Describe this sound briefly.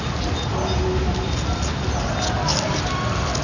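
Puppies suckling from their mother: faint small squeaks and whimpers with a few short wet clicks from nursing.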